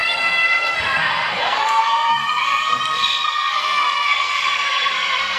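Group of girls' voices cheering and yelling in the gym, in long high-pitched held calls: three drawn-out yells, the last lasting about three seconds.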